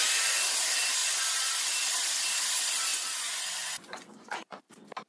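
A steady, rough rubbing noise against wood that starts abruptly and holds for about four seconds. A few short scratches follow before it stops.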